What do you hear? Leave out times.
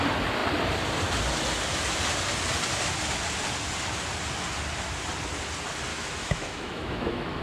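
Steady rush of falling water, as from a waterfall, growing brighter and hissier for most of the stretch.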